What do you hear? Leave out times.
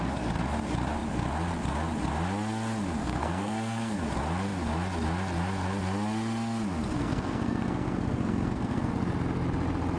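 DLE 55 single-cylinder two-stroke petrol engine of a 2.2 m Sebart aerobatic model plane running on the ground, idling steadily.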